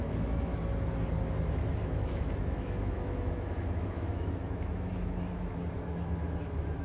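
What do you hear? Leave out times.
Scania N230UD double-decker bus's five-cylinder diesel engine and drivetrain running as the bus drives, heard from inside the passenger saloon over road noise.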